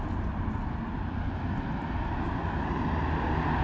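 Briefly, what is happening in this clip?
A car passing close by on the road.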